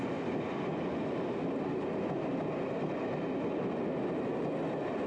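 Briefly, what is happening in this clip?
Passenger train coaches passing at speed: a loud, steady rush of wheels on rail with a clickety-clack.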